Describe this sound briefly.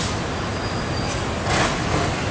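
Road traffic with heavy trucks and cars passing close by: a continuous rumble of diesel engines and tyres.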